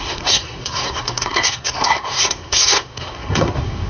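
Metal screw band being twisted down onto a glass canning jar: a few short scraping rasps of the metal threads on the glass, then a low thump near the end.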